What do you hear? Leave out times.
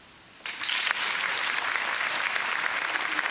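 A brief hush.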